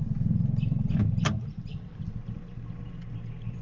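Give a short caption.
Boat's outboard motor running loudly.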